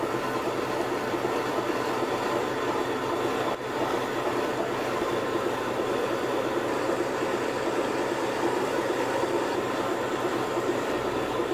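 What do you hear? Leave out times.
Stone melanger running: grooved stone rollers turning in a rotating steel drum of liquid chocolate, grinding and refining cocoa nibs into chocolate. A steady mechanical grinding noise.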